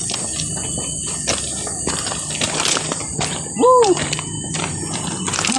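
Forest ambience with a steady high-pitched insect drone and scattered short clicks. A man gives a brief exclamation, "woo", about four seconds in.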